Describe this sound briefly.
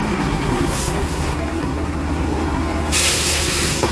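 Diesel truck engine running steadily.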